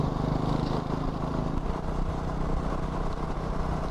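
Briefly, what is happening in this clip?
Motorcycle engine running at highway cruising speed, a steady low drone with road noise, its pitch shifting a few times as the throttle changes.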